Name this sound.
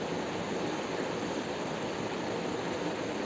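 background noise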